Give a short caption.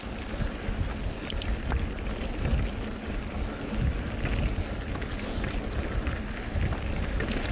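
Wind buffeting the microphone of a bike-mounted or helmet camera while riding a mountain bike on a dirt trail, with tyres crunching over dirt and rock and the bike rattling in quick clicks.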